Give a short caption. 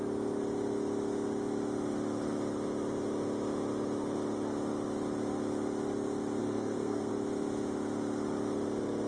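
Engine of a motorized outrigger boat running steadily under way, a constant even drone with no change in speed.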